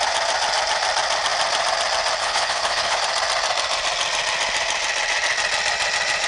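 Handheld sewing machine running continuously, its needle mechanism clattering at a steady fast rate as it stitches a seam through fabric.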